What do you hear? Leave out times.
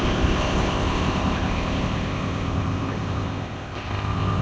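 JCB backhoe loader's diesel engine working under load as the loader bucket pushes soil.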